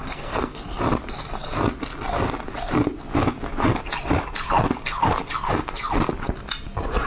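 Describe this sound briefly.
Frozen milk ice being bitten and chewed, a rapid, continuous run of crunches and crackles.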